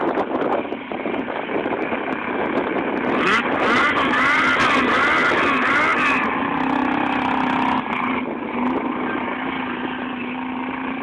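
Race pickup truck's engine running loud on a muddy track, revving up and down rapidly several times about three and a half seconds in, then holding a steady pitch.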